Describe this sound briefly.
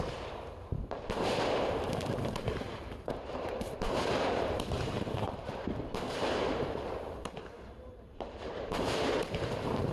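Sky shot aerial fireworks firing: a long run of sharp bangs and crackles at uneven intervals as shells launch and burst overhead.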